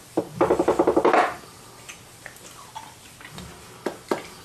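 A person's short, pulsing giggle, followed by a few faint clicks and taps.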